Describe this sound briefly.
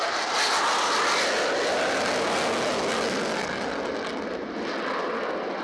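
Italian Air Force Panavia Tornado's twin RB199 turbofan engines running in afterburner as the jet climbs away in a pass.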